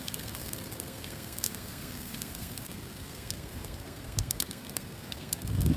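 An open fire of dry palm fronds and grass burning with a steady hiss and scattered sharp crackles and pops. A low rumble rises near the end.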